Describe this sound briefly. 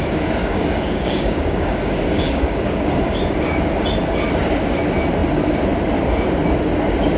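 A-train subway car running at speed through the tunnel, heard from inside the car.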